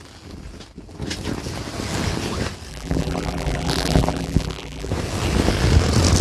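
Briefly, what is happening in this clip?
Air rushing out of a large inflatable vinyl corgi toy's open valve as the body is pressed down, mixed with vinyl rubbing and crinkling against itself. The rushing is steady.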